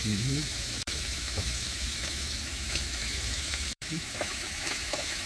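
Shrimp and sliced garlic frying in butter in a small nonstick pan on a portable gas burner, a steady sizzle that drops out for an instant about three and a half seconds in.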